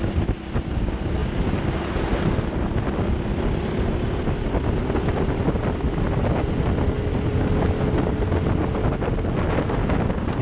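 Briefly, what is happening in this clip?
Racing kart's engine running hard, recorded on board.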